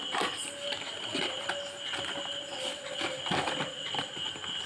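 Paperboard hair-clipper box being opened by hand: a sharp snap of the end flap at the start, then a few softer knocks and scrapes of cardboard as the box is handled. Crickets chirr steadily behind it.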